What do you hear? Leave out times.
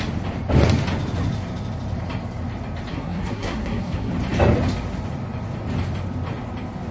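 MAZ-215 articulated city bus heard from inside while under way: a steady low engine and road rumble with the body rattling.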